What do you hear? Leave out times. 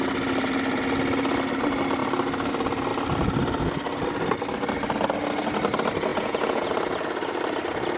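Small dinghy outboard motor running at idle, a steady even hum.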